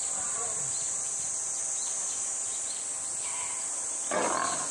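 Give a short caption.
Lions: two short, sharp calls from the standoff between the lionesses.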